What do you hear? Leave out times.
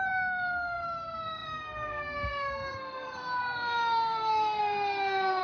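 Fire engine's siren sounding as the truck approaches: the siren rises quickly.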